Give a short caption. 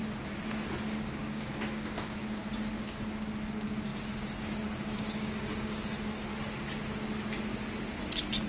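Small dogs' claws patter and click on a wooden floor over a steady low hum.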